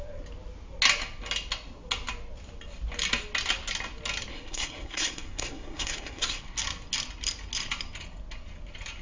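Socket ratchet wrench clicking in quick runs, about four clicks a second, as it is swung back and forth on the muffler mounting bolts. A single sharp knock near the end.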